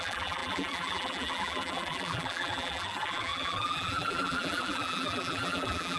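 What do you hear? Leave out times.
An RC monster truck's motor and gears whining, the pitch rising and falling as the throttle is worked, over the rough noise of the tyres on gravel.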